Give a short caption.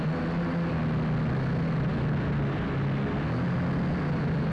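Small quadcopter's electric motors and propellers buzzing loudly, heard from a camera on board, with a hum whose pitch wavers slightly as the throttle changes.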